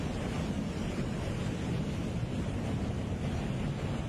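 Flash-flood torrent of muddy water and rocks rushing down a mountain stream bed: a loud, steady rushing noise, deepest and heaviest at the low end.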